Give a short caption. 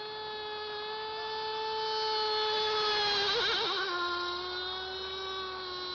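CMB 45 two-stroke model engine in a radio-controlled boat, running flat out with a steady high-pitched whine. It grows louder as the boat comes past.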